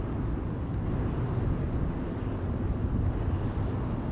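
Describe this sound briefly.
Steady rush of wind over the microphone of a camera carried on a moving bicycle.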